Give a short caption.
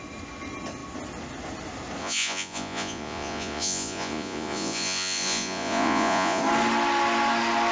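Railroad sounds: a diesel locomotive's air horn blowing long blasts at a grade crossing, with wheels clicking over the rails.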